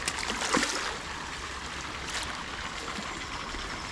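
Steady rushing background noise, with a few faint short clicks near the start, a little under a second in, and about two and a half seconds in.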